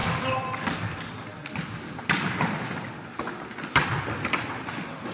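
Basketball game on a wooden sports-hall floor: ball bounces and thuds, short high sneaker squeaks, and players' voices, all echoing in the hall.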